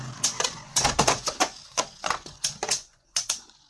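Two Beyblade Burst spinning tops, Rock Dragon D5 and Ogre O5, clashing in a plastic Beyblade stadium: a rapid, irregular clatter of sharp plastic clacks as they strike each other and the stadium walls. The clatter thins out near the end, with one last clack.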